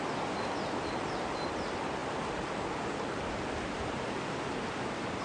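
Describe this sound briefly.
Outdoor nature ambience.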